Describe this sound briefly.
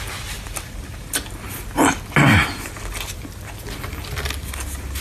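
A person chewing a mouthful of fast-food burger close to the microphone: faint wet mouth clicks and crunching.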